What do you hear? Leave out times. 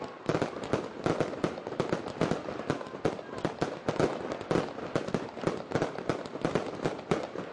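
Fireworks barrage.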